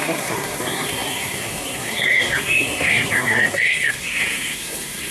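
Several birds chirping and singing in quick, overlapping calls. A low rumbling noise underneath cuts off suddenly about three and a half seconds in, leaving the birdsong on its own.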